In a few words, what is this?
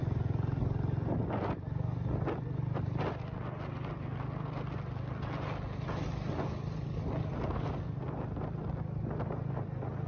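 motorcycle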